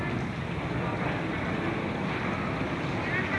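Flash-flood water rushing along a flooded street, a steady, even rush of flowing water.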